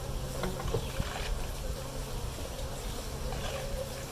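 Honey bees buzzing as they fly in and out of a hive entrance: a steady, slightly wavering hum, over a low rumble.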